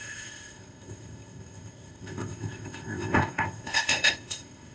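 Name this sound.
chopsticks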